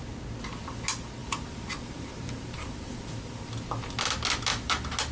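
Light clicks and taps from handling a wooden Magic Flight Launch Box and fitting a silicone whip tube onto it: a few single clicks early on, then a quick run of clicks about three and a half to four and a half seconds in, over a low steady hum.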